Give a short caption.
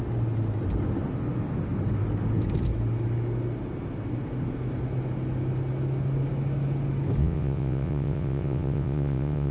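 A car driving at freeway speed: a steady low drone of engine and tyre noise.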